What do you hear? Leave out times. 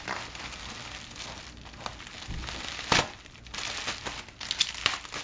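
Plastic bubble wrap crinkling and crackling as it is handled and pulled open.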